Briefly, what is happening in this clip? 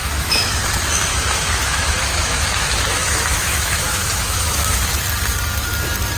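Clay tajines sizzling over charcoal braziers: a steady, crackly, rain-like hiss with faint ticks, over a low hum.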